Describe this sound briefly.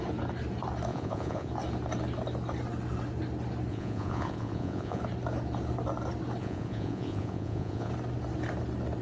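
A Pomchi (Pomeranian–Chihuahua mix) chewing and gnawing on a rubber gorilla chew toy: a run of irregular short gnawing clicks, over a steady low hum.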